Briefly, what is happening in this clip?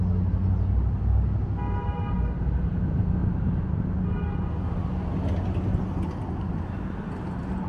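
City street traffic: a steady low rumble of passing cars.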